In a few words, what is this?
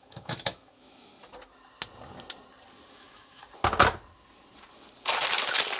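plastic packet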